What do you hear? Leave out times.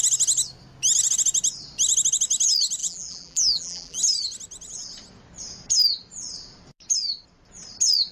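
White-eyes (pleci) singing.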